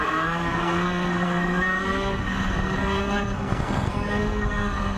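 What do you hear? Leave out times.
1995 Ital Sistem SL21 100cc two-stroke kart engine, exhausting through an old TKM pipe, running at high revs under load on track.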